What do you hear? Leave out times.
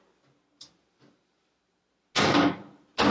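A few sharp knocks or thuds with a short ring after each.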